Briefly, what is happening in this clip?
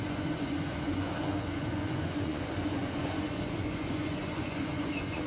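Long container freight train rolling past: the steady rumble of its loaded container wagons on the track, with a constant low drone and a few faint clicks from the wheels.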